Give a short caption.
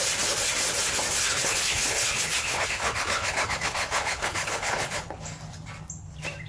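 Sheet-metal cab mount panel being scuffed by hand in quick back-and-forth strokes, roughing the surface so epoxy primer can get a mechanical bond where the etch primer peeled off.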